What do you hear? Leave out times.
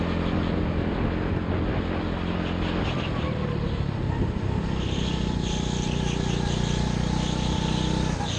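Go-kart engine heard from the driver's seat, its pitch climbing as it accelerates along the straights and dropping back as it slows for corners, several times over.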